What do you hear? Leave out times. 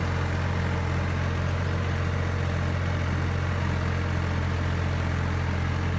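Tractor diesel engine running steadily.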